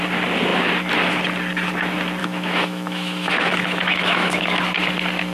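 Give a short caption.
Paper being handled and rustled, with scattered soft taps and clicks, over a steady electrical hum.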